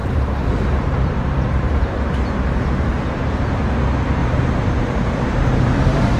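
Red DB regional diesel multiple unit approaching slowly, its underfloor diesel engines running with a steady low drone. A gust of wind buffets the microphone near the end.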